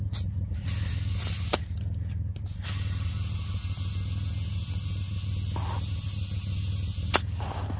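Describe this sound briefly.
Compressed air hissing into a tire through its valve stem from an air chuck as the tire is inflated.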